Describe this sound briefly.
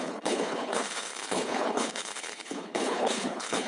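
Aerial fireworks going off in quick succession: a steady run of bangs and crackling bursts.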